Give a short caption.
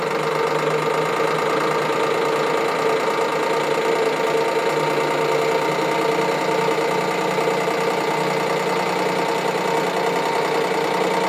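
Hydraulic press pump running with a steady hum, growing slowly louder as the press bears down on a metal bar under rising load.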